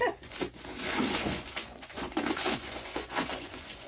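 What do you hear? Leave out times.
Clear plastic stretch wrap crinkling and crackling as it is cut with a knife and pulled away by hand.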